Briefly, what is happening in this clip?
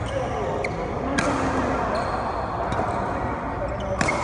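Badminton rackets striking shuttlecocks in short, sharp smacks at irregular intervals, mixed with people talking.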